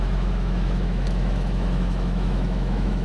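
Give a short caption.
Diesel engine idling steadily, a loud low drone.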